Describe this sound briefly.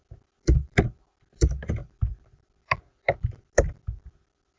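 Typing on a computer keyboard.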